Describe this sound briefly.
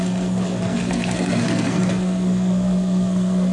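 Industrial single-needle lockstitch sewing machine (Juki DDL type) sewing a denim seam closed in stretches. Its motor hums steadily between runs.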